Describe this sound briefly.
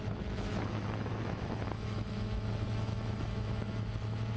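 DJI Phantom quadcopter's four electric motors and propellers running with a steady buzzing whine, heard close up from the camera mounted on the drone, over a rush of air. The pitch shifts slightly a few times.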